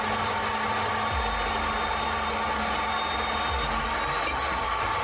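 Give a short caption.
Electric pipe threading machine running steadily, its die head cutting a thread on a metal pipe as chips come off, with a steady motor hum and low rumble.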